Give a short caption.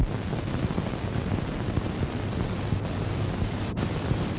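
Steady rushing noise, even and hissy.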